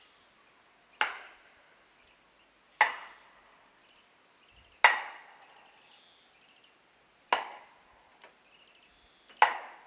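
An axe chopping wood: five sharp strikes about two seconds apart, each followed by a short echo.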